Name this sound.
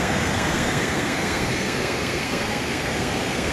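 waterfall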